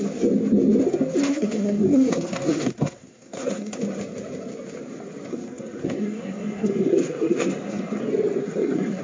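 Pomeranian Pouter pigeons cooing in repeated low bouts, with scattered sharp clicks. The cooing breaks off briefly about three seconds in, then resumes.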